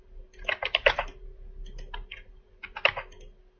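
Computer keyboard keys being typed in three short bursts of clicks, over a faint steady hum.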